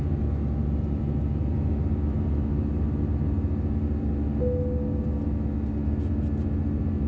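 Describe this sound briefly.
Steady cabin roar of an Airbus A319-111 airliner in flight, heard from inside the passenger cabin: a constant low rumble of engine and airflow noise with a steady low hum.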